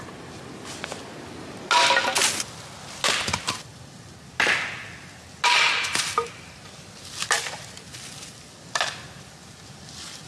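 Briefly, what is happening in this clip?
Firewood being chopped and split with a hatchet.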